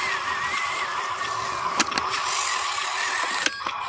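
Whine of a Huina RC dump truck's electric drive motor and gearbox as the loaded truck crawls along, its pitch wavering slightly with speed. A sharp click about halfway through and another near the end.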